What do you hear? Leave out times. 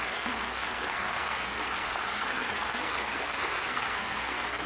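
Rain-swollen creek running steadily, under a constant high-pitched chorus of insects with now and then a faint run of ticks.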